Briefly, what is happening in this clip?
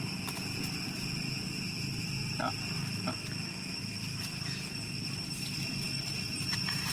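Steady outdoor insect drone, a few continuous high-pitched tones, over a low even background hum.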